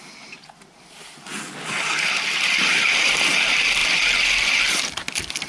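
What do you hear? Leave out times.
Spinning reel being cranked to retrieve line.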